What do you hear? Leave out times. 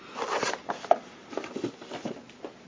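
Cardboard toy boxes being handled and set down.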